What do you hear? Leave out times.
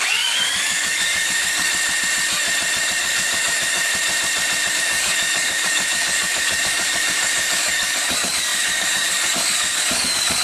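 Small stationary petrol engine being spun over by an electric drill on its flywheel nut.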